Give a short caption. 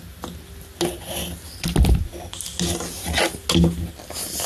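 Irregular clicks, taps and crinkly rustling of a plastic Transformers action figure being handled and posed on a wooden surface.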